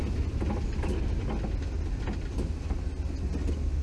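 Open-sided safari truck driving over a rough track: a steady low rumble with frequent irregular knocks and rattles from the vehicle.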